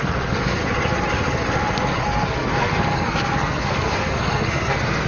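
A small engine running steadily, its rough low rumble unchanging, over general outdoor market noise.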